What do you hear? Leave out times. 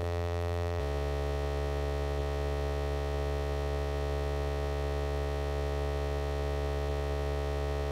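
A steady electrical hum: several constant tones that hold without any change.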